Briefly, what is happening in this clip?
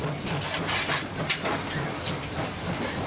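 US Army 2-8-0 steam locomotive No. 610 heard from inside its cab.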